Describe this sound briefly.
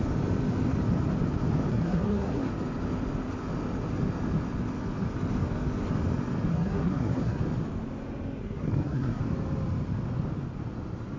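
Yamaha Ténéré adventure motorcycle's engine running under steady throttle on a gravel road, with tyre and wind noise.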